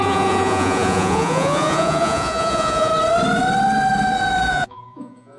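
Fire truck siren wailing over a low engine rumble: the pitch sags slowly, climbs again about a second in and holds high. It cuts off abruptly near the end.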